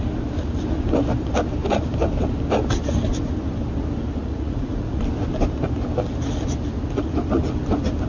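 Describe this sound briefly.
Pen writing on lined notebook paper, heard faintly: scattered small ticks and light scratches of the tip.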